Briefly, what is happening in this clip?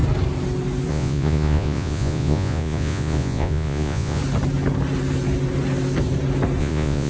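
Motorboat engine running at a steady pitch under the rush of water and spray thrown off the hull at speed, with wind buffeting the microphone.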